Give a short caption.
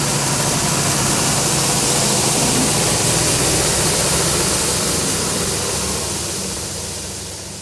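Street-sweeping truck at work: its engine running under a steady hiss from the rotating brush and water spray.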